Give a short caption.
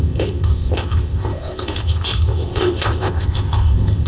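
A person chewing and eating rice with chicken curry by hand, with many short irregular clicks and wet squishes as fingers mix rice on a steel plate.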